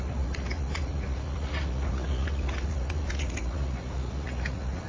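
Small metal parts clicking and clinking as a thin cutoff wheel and its mandrel screw and washer are picked up and handled on a steel table, a scatter of sharp ticks over a low steady hum.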